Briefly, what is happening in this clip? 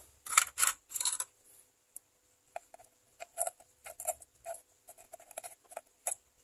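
Long metal tweezers scraping and clicking against a small porous lava rock as it is gripped and set down in the substrate.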